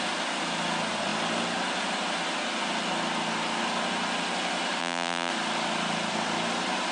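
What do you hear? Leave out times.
Homemade band sawmill running at cutting speed with no log in it.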